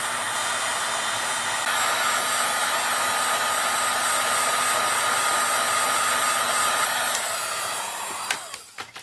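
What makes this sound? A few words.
heat gun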